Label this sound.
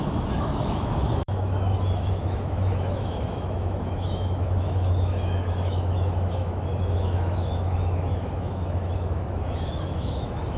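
rumble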